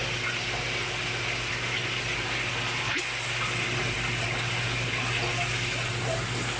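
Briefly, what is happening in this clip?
Water running and splashing steadily into a fish pond, with a low steady hum underneath.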